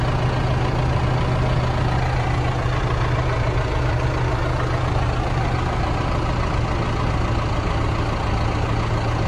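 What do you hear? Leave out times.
John Deere 6125R tractor's four-cylinder diesel engine idling steadily, heard from inside the cab.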